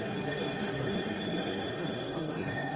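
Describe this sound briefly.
Cabin noise of an Agusta A109E Power twin-turbine helicopter in flight just after takeoff: a steady whine of several held tones over a constant rotor and engine drone.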